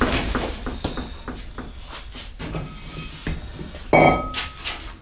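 Scattered metallic clinks and knocks, with one loud clank about three and a half seconds in that rings briefly.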